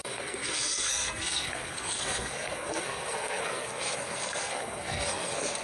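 A small creek's water running steadily over a shallow riffle, an even rush of flowing water.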